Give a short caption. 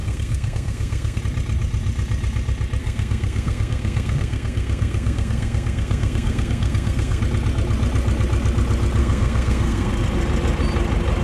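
Vladimirec T-25 tractor's two-cylinder air-cooled diesel running at working speed with an even, pulsing beat while it pulls a seedbed combinator.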